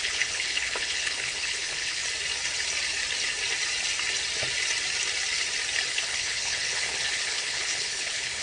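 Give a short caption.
Breaded chicken pieces frying in hot oil in a cast iron skillet: a steady sizzle with a few faint crackles and clicks.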